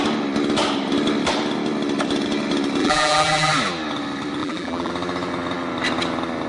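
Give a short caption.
Two-stroke chainsaw felling a large tree.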